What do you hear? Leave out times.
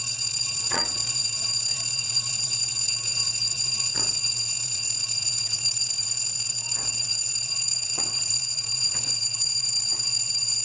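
A steady warning alarm tone sounding without a break over a low steady hum, as the lock gate swings.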